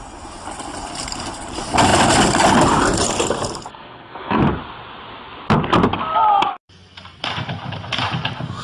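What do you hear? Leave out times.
Crashes and falls in quick succession.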